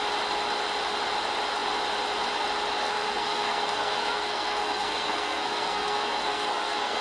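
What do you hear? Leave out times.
A projector running: a steady mechanical whir with a constant hum through it.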